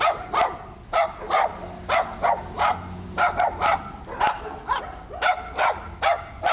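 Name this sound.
dog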